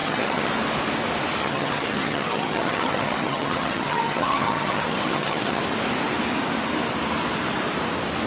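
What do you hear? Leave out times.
Steady rush of churning water in an indoor water-park pool.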